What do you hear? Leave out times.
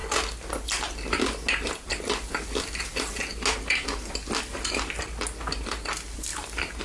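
Close-miked chewing of a mouthful of ice cream bar with a hard, crackly coating.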